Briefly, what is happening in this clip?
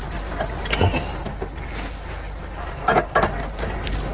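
A handful of short metallic clicks and taps as the clamping nut of a washing machine's new heating element is turned by hand and a socket is fitted onto it.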